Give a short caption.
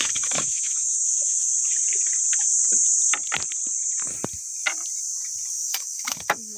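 Water splashing and dripping with scattered knocks as a fishing net is hauled in by hand.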